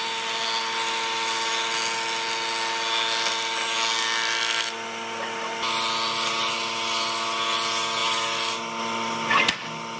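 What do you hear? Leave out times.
Power woodworking tool running with a steady motor hum while cutting or abrading wood, its rasping hiss changing abruptly several times as the work shifts between shots.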